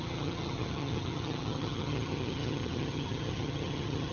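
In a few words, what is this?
garbage truck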